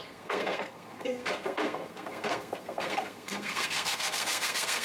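Dishes being scrubbed at the sink: a few irregular rubs and scrapes, then from about three and a half seconds in quick, even scrubbing strokes, about six a second.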